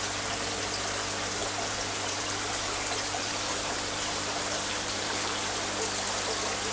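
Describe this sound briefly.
Steady trickling and splashing of circulating aquarium water, with a low, even hum underneath.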